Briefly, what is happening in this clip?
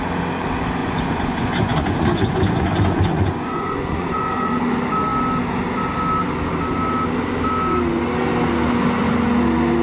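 John Deere compact track loader's diesel engine running under load, its pitch rising and falling as it works the bucket and drives. Its reverse alarm beeps steadily in four spells as it backs up.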